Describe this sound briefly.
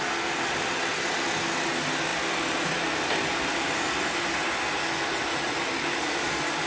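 Roomba robot vacuum running over a hard floor.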